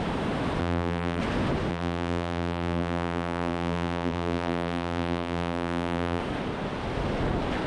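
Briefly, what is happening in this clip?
Loud, steady rush of whitewater rapids on a mountain river.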